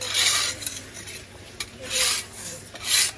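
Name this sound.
spatula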